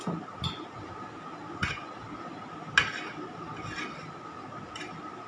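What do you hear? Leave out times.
Scattered light clicks and taps from an icing spatula working cream onto a cake on a metal turntable.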